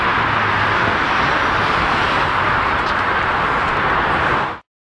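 Airbus A320-232's IAE V2500 turbofan engines running at taxi power, a steady jet noise that cuts off suddenly near the end.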